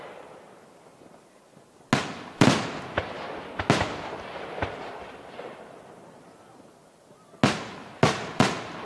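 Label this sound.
fireworks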